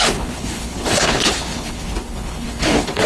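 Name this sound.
zipper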